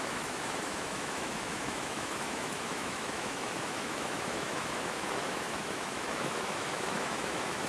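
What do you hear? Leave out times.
Heavy rain falling hard and steadily, an even, unbroken hiss of downpour.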